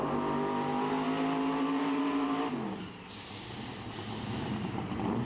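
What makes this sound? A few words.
drag racing car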